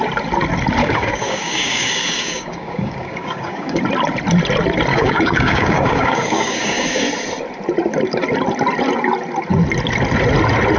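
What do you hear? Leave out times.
Scuba diver breathing through a regulator underwater, heard through a waterproof camera housing.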